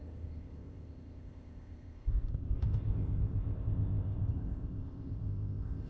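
Low, steady rumble of the diesel locomotives of an approaching BNSF empty grain train, louder after a cut about two seconds in. Before the cut, a fainter rumble with a thin, steady high whine.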